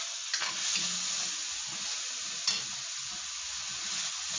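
Julienned carrots frying in hot oil in a metal wok, a steady sizzle, while a metal spatula stirs them and clicks against the pan a few times.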